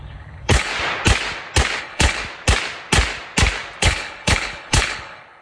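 Henry Homesteader 9mm semi-automatic carbine firing ten shots in steady succession, about two a second, each shot trailing off briefly.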